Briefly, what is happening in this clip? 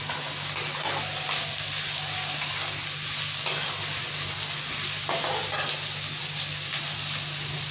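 Sliced onions sizzling as they fry in hot oil in an aluminium kadai. A steel spatula now and then scrapes and knocks against the pan.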